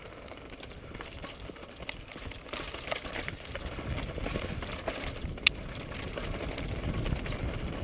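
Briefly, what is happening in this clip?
Mountain bike riding down a rocky, loose-stone descent.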